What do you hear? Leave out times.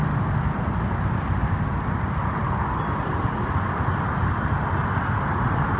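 Road traffic: cars driving along the street, a steady hum of engines and tyres with no distinct events.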